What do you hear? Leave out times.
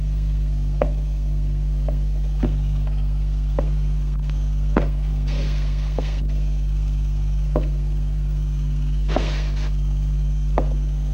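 Steady electrical hum in an old film soundtrack.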